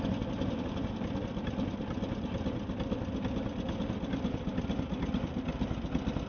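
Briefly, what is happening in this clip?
A 1948 Indian Chief's side-valve V-twin engine idling steadily with an even ticking beat.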